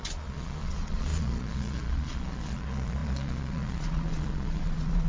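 A car engine running close by, coming in about half a second in and growing a little louder, its pitch drifting slightly.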